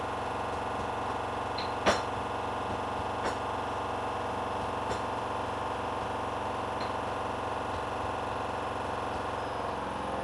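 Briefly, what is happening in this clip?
Hoover Dynamic front-loading washing machine running.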